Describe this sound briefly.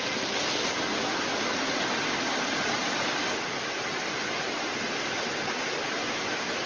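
Waterfall cascading over rock ledges into rocky pools.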